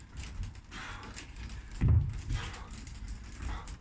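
Feet landing on a plyo box during step-ups: one heavy thud about two seconds in, followed by a couple of softer footfalls.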